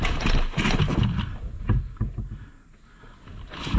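Running footsteps crunching through dry leaf litter, rapid and heavy for about two seconds, then slowing and softer. A loud thump comes near the end.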